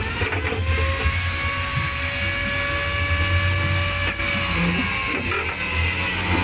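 A power tool running steadily in the workshop, its motor whining at a constant pitch.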